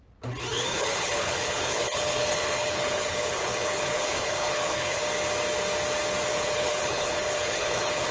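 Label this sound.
vacuum cleaner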